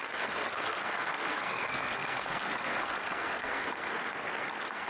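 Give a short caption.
Audience applauding, many hands clapping together.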